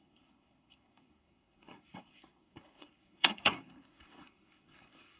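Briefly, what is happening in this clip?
Scattered light knocks and clicks of handling on a clamped plywood panel.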